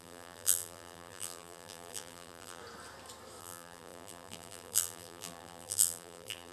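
Eating at a table: a few sharp clicks and taps of cups, bowls and utensils, the loudest about four and a half and five and a half seconds in, with quiet chewing and handling over a low steady hum.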